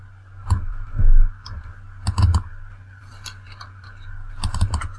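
Computer keyboard keystrokes and mouse clicks: scattered light clicks, bunched into quick runs about two and a half seconds in and again near the end. A dull low bump comes about a second in.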